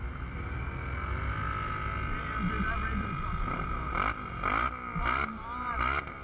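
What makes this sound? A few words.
UTV engine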